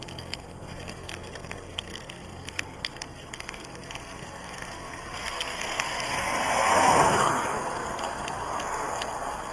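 A car approaches and drives past on the road, its tyre and engine noise swelling to a peak about six and a half seconds in and then falling away. Under it, the steady rolling of a kick scooter's wheels on asphalt with a few light rattles.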